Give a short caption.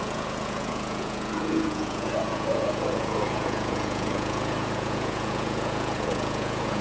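Small four-stroke overhead-valve engine of a 2000 Scotts (John Deere-built) walk-behind mower running at a steady speed after a hard start; the owner says it doesn't sound bad.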